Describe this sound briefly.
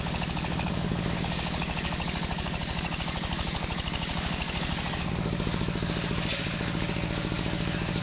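Large belt-driven table circular saw ripping a teak plank lengthwise: the drive hums steadily while the blade's cutting noise swells and eases several times as the plank is pushed through.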